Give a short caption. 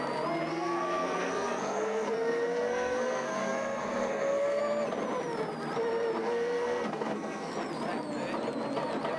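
Subaru rally car's turbocharged flat-four engine heard from inside the cabin, revving hard and climbing in pitch through each gear.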